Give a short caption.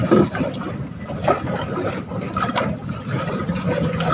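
Sea water lapping against a small boat's hull in irregular small splashes and knocks.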